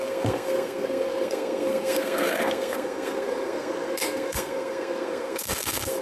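Stick-welding arc on thin galvanized steel tube, struck in short crackling bursts: a few sharp ticks, then a half-second burst of arc crackle about five and a half seconds in and another starting at the very end. A faint steady hum runs underneath.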